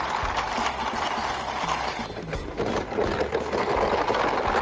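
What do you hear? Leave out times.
Plastic toy cars rolling over rough dirt and grass: a continuous crunching, rattling noise from the wheels and bodies on the uneven ground.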